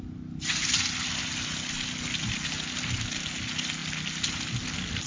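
An egg dropped into hot oil in a cast-iron skillet, sizzling: the hiss starts suddenly just over half a second in and then holds steady.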